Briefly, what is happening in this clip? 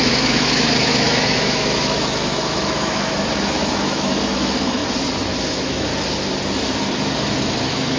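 A motor running steadily.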